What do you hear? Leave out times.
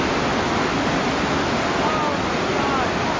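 Steady rushing roar of the big whitewater rapid at Lava Falls on the Colorado River. Faint short calls rise above it a few times.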